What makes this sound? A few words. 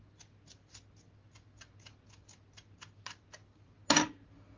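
cleaning brush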